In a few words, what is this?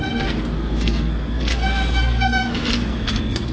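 train horn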